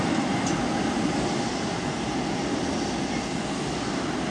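Fokker 70 jet airliner climbing out after takeoff, its two rear-mounted Rolls-Royce Tay turbofans giving a steady low rumble.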